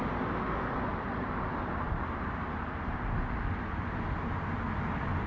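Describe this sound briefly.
Road traffic noise outdoors.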